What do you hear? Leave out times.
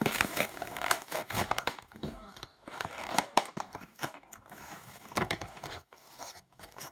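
Clear plastic blister pack being pried and torn off its cardboard backing card by hand: crinkling plastic and tearing card, with many irregular sharp clicks and crackles.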